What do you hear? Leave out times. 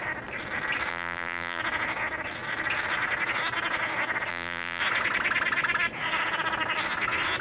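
Male blue manakins giving rapid, buzzy pulsed calls together during their courtship dance, with a few brief breaks.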